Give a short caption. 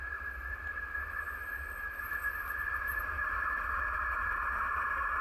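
An East German diesel locomotive hauling a passenger train approaches, growing steadily louder, with a steady high-pitched whine or squeal.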